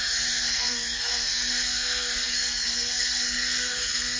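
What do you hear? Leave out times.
Tornador air cleaning gun blowing compressed air into car carpet: a steady hiss with a whirring hum from the spinning nozzle tube.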